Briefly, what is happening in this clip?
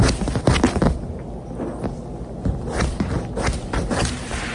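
A cockatoo playing rough with a plush toy on a leather sofa.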